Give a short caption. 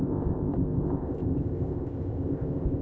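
Long roll of thunder.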